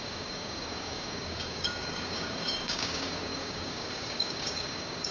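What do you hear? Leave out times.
A cat eating dry kibble from a ceramic bowl: a scattering of light clinks and ticks as food and teeth knock the bowl, some ringing briefly.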